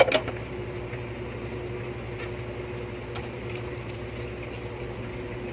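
Dishes being handled and washed at a sink: a quick pair of sharp clinks a fraction of a second in, then a few faint clicks, over a steady background hum.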